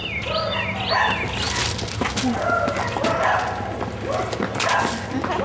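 Outdoor ambience. Near the start a bird chirps three times in quick succession, followed by scattered faint animal calls and a few sharp scuffs or knocks.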